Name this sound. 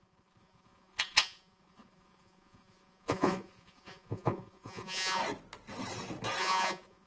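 hand plane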